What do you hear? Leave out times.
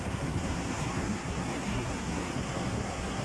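Mudflow torrent, muddy water and debris rushing down a gully in a steady, loud rush.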